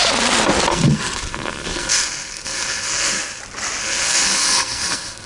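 Clear plastic wrapping crinkling and rustling as an electric unicycle is pulled out of its plastic bag, with a couple of light knocks about a second in.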